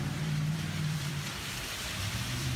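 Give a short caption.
Heavy rain and cars driving through standing water on a flooded street, their tyres spraying water, with the steady hum of car engines as they pass.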